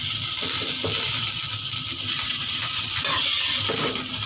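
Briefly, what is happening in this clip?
Water spinach sizzling loudly in a hot wok as a splash of water hits the pan.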